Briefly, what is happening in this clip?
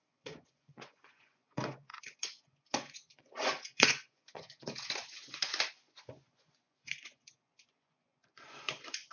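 Boxes and packs of Upper Deck Premier hockey cards being handled and torn open.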